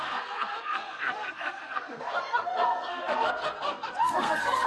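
A group of men and women laughing together, many voices overlapping.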